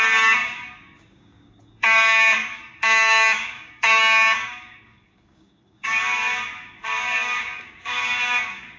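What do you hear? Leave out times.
FCI mechanical fire alarm horns sounding the temporal-three evacuation signal.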